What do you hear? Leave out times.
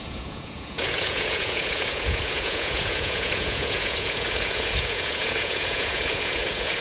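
Frog meat and onions sizzling in an open pot over a wood fire.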